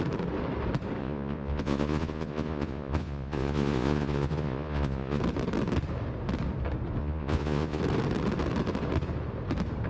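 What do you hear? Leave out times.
Castillo aerial fireworks display by Pirotecnia Martí.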